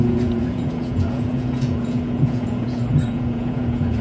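Two short dull thumps about three-quarters of a second apart, a goat kid's hooves on the wooden cellar doors, over a steady low hum.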